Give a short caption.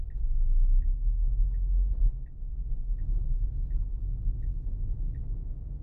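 Road and tyre rumble inside the cabin of a moving Tesla Model Y, an electric car with no engine note.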